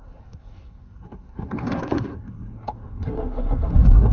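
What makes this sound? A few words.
car engine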